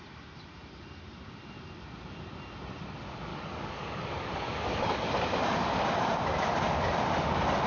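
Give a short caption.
Electric train running on a railway viaduct, its wheels clattering over the rail joints.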